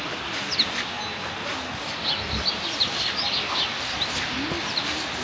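Outdoor ambience of small birds chirping repeatedly in short, quick notes over a steady background hiss, with faint distant voices of passers-by a couple of times.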